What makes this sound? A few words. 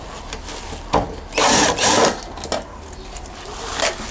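cordless drill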